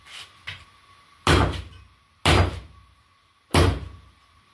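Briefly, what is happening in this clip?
Large butcher's knife swung like a cleaver, chopping through meat and bone onto a wooden block.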